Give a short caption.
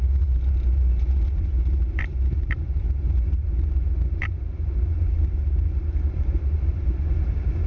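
Steady, heavy low rumble inside the flight deck of a Boeing 737-800 rolling down the runway after landing.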